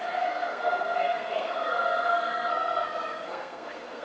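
A mixed group of young voices in unison, reading a piece together and holding one long, steady note from about a second in until shortly before the end.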